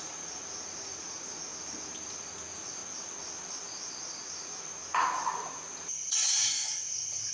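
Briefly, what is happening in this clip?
Fork and spoon clinking now and then against a stainless steel pot and plate as instant noodles are stirred, over a steady high-pitched cricket trill.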